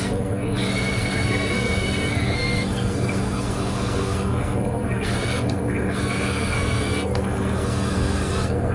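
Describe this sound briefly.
Small electric motors of a Huina 1580 RC excavator whirring in short stop-start bursts, with a steady low hum underneath.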